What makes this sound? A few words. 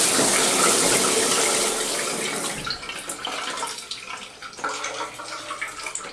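faucet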